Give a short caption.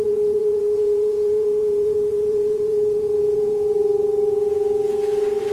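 A metal singing bowl rubbed around its rim with a wooden stick, singing one steady tone with a fainter higher overtone.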